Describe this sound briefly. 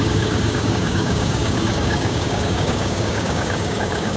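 Case combine harvester running steadily while cutting soybeans, its diesel engine giving a deep, even drone over the noise of the threshing.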